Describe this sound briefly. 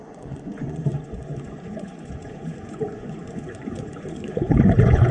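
A scuba diver breathing through a regulator, heard underwater.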